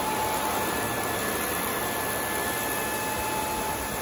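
Kündig wide belt sander with a planer head running: a steady machine noise with a faint high whine that steps up in pitch about a second in.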